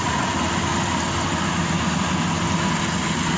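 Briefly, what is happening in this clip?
Maxxi Bimo Evo Xtreme rice combine harvester's diesel engine running steadily as the tracked machine crawls through a muddy paddy field, a constant hum with mechanical noise over it.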